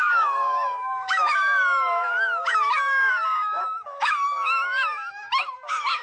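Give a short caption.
A pack of Siberian huskies, with a chihuahua joining in, howling together. Several voices overlap, each sliding up and down in pitch, in one long unbroken chorus.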